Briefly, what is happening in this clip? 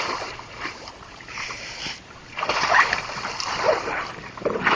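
A dog splashing in an above-ground pool.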